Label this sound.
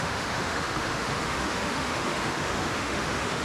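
stream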